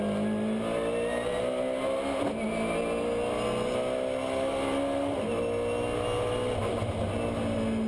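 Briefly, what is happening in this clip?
BMW E90 Super2000 race car's 2.0-litre four-cylinder engine heard from inside the cockpit at racing speed.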